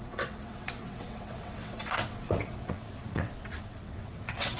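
Wooden rolling pin rolling and knocking on a countertop while stuffed paratha dough is rolled out and pressed by hand: scattered soft knocks and taps, the sharpest about two seconds in.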